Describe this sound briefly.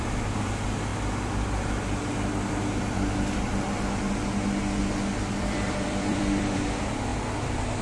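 Steady drone of highway traffic, a constant low hum with faint engine tones drifting over it.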